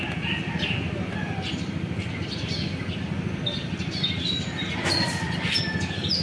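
Birds chirping in short, high calls, scattered throughout, some falling in pitch, over a steady low hum.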